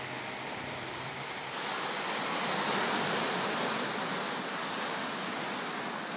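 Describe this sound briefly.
Ocean inlet ambience: a steady wash of moving water and wind on the microphone.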